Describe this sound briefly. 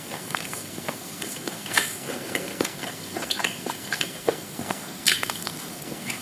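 Close-miked eating: bites and chewing of food mixed with cutlery clicking against dishes. Irregular sharp crunches and clicks.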